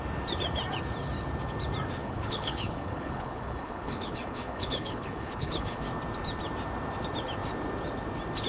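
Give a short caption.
High, thin calls of small songbirds: short falling notes in quick runs of several, repeated throughout with brief pauses.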